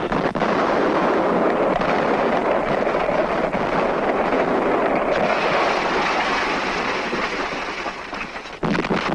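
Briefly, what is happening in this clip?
Dense battle noise laid over wartime film.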